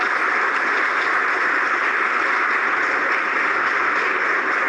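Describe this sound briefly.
A large seated audience applauding steadily and loudly.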